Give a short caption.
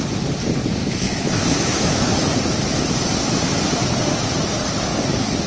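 Small surf breaking and washing in the shallows around people wading, a steady rushing wash with no pauses. Wind buffets the microphone underneath.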